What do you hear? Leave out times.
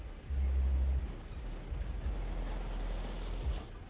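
Engines of classic American custom cars rumbling low as they roll slowly past in a line.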